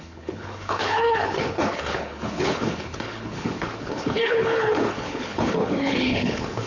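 Large cardboard shipping boxes being handled and pulled open, with flaps and tape rustling and several sharp knocks. Short raised voices call out over the handling.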